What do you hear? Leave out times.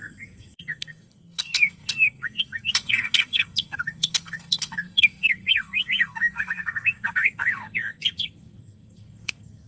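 White-rumped shama calling in bouts of rapid repeated chattering notes and short gliding whistles.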